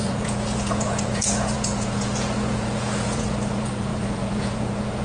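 Small clicks and rustles of a clear plastic piece handled by fingers close to the microphone, with one sharp click about one and a half seconds in, over a steady low hum.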